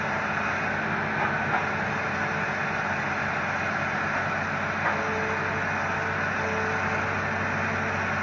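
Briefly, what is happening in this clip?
Hitachi Zaxis 200 hydraulic excavator's diesel engine running steadily as the machine moves and digs. A higher whine comes and goes over the engine's low drone.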